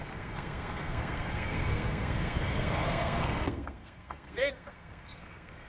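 Loud, dense crowd noise in the arena, cutting off suddenly a little past halfway, followed by a single short shout about a second later.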